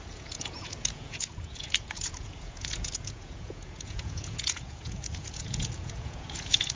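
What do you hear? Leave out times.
Irregular crackles, clicks and squelches as hands pick through a wet cast net on mud strewn with small shells and twigs.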